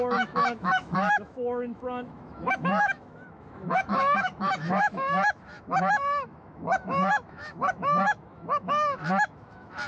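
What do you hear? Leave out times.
Canada goose honks and clucks, many short calls in quick succession.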